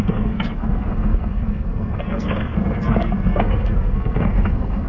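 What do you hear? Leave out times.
Wind buffeting the microphone in a steady low rumble, with scattered light taps and clicks on top.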